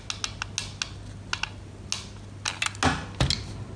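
Scattered light clicks and taps from handling a hot glue gun while gluing the edges of a glitter foam flower, with one louder knock and rustle about three seconds in.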